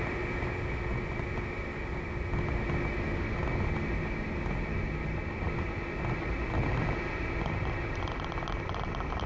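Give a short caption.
Steady low rumble of a vehicle in motion, with a few faint clicks scattered through.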